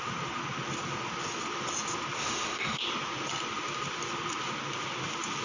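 Silicone pastry brush spreading oil around a metal cake tin, with a few light knocks and clinks of the tin about halfway through, over a steady background hum.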